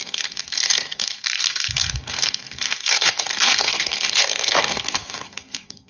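Foil wrapper of a hockey-card pack being torn open and crinkled in the hands, a dense crackling that stops about five and a half seconds in.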